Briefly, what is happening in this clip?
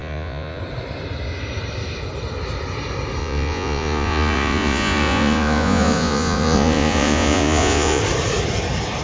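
Fixed-wing airplane passing low overhead.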